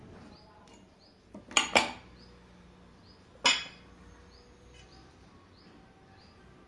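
Metallic clinks as a ceiling-fan motor's stator and shaft are handled on a wooden stool: a quick run of three clinks a little over a second in, and a single clink about two seconds later.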